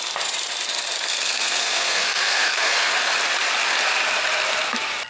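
Live-steam 16mm-scale garden-railway locomotive and its long train of wagons rolling past close by: a steady hiss of steam with the rumble of wheels on the track, growing a little louder, with a couple of sharp clicks from the wheels and rail joints. It stops abruptly near the end.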